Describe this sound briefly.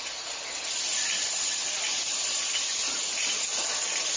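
Automatic bottle-capping line running.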